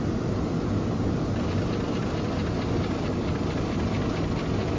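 Steady in-flight aircraft noise: a constant low rumble of engines with rushing air, the hiss turning a little brighter about one and a half seconds in.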